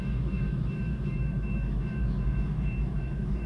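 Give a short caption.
GE diesel-electric locomotives (BNSF C44-9W units and a Kansas City Southern ES44AC) running light past a grade crossing, with a steady deep engine rumble. A few thin steady high tones ring over it.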